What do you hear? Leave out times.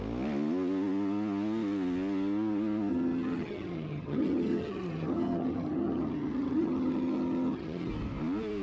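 250 cc motocross bike engine heard from on the bike while it is ridden on a dirt track, revving up and falling back again and again as the throttle is opened and shut, with a few brief drops in level.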